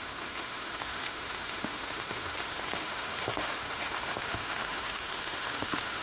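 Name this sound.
stew sizzling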